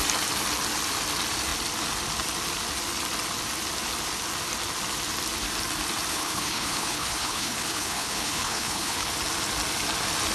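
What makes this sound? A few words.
frying pan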